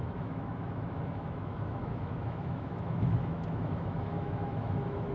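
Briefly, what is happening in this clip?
Steady road and engine noise of a car cruising at freeway speed, heard from inside the cabin, with a low rumble.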